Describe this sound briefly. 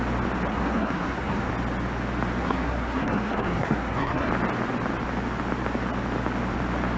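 Steady hiss of off-air television static, with scattered small crackles and a low steady hum underneath.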